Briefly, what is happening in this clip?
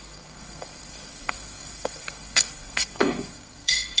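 Dishes and glassware being handled on a table: scattered light clinks.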